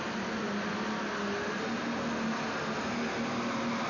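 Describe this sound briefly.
John Deere Pro Stock diesel pulling tractor running at full throttle while dragging a weight sled.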